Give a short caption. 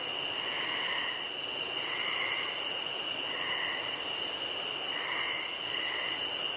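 Chorus of night insects.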